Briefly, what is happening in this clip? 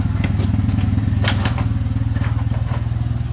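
Clatter and knocks of a metal toolbox being carried and set down.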